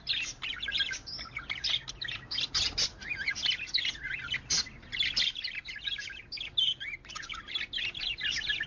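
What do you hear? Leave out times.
Budgerigars chattering and warbling nonstop in dense, rapid chirps.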